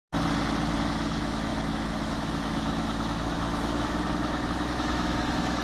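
Schlüter Super 1500 TVL tractor's six-cylinder diesel engine running steadily while the tractor pulls a mounted plough. The sound cuts in suddenly just after the start.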